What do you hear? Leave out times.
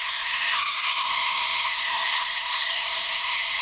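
Tiny whoop quadcopter's small motors and propellers whining in flight, the pitch rising and falling with throttle.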